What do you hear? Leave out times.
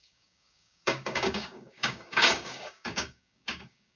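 Plastic embroidery hoop being handled and fitted onto the carriage arm of a CNY E900 embroidery machine: rustling and a few small clicks.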